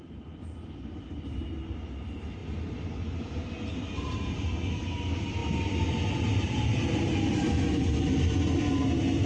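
Metro Trains Melbourne X'Trapolis 100 electric suburban train pulling into the platform, its running noise growing steadily louder as it approaches, with a whine that falls slowly in pitch as the train slows to stop.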